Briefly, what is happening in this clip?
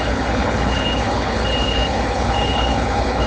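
Claas Lexion tracked combine harvester running as it backs down the ramps of a low-loader trailer, its reversing alarm beeping steadily.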